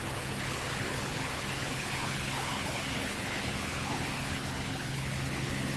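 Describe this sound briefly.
Self-service car wash running its low-pressure pre-wash: a steady machine hum under the hiss of the wand spraying hot water and detergent.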